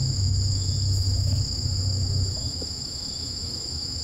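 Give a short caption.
Steady high-pitched insect chorus.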